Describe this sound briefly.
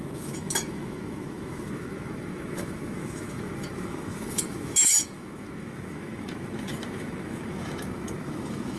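A propane weed-burner forge running with a steady low noise, with a few metallic clanks as a large hot steel plate is handled.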